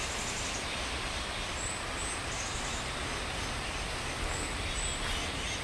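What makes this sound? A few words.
footsteps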